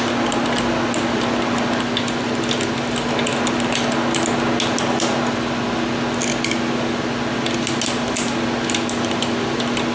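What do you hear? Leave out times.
Socket ratchet clicking in short, irregular runs as a connecting-rod cap nut on a Ford 5.0 V8 is backed off, over a steady low hum.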